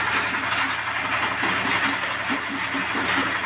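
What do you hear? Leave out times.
Belt-driven brick crusher running under load, crushing pieces of brick with a continuous rattling grind over the steady drone of its drive.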